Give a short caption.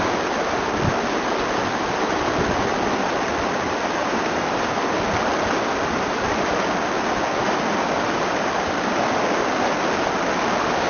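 Steady rush of whitewater pouring through a creek rapid's chute.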